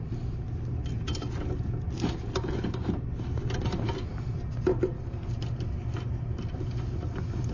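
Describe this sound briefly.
Scattered clicks, taps and metallic clinks of hand tools, screws and wiring being worked inside a sheet-metal air handler's control panel, over a steady low hum.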